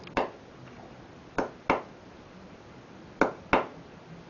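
Claw hammer tapping a pointed metal tool held against a concrete block wall: six sharp metallic taps, in pairs about a third of a second apart, repeated three times. This is the light tapping that marks a starting dimple so the masonry drill bit won't walk.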